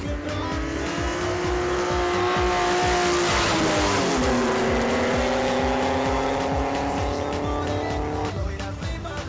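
Race car engine at full throttle on a dirt drag strip, its pitch climbing steadily, then falling sharply about halfway through as the car goes past and away, with a loud rush of tyre noise around the moment it passes.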